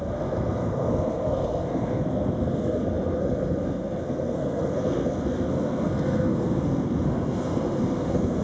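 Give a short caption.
A lashup of diesel freight locomotives approaching and passing close underneath, their engines running in a steady drone that grows louder as they near.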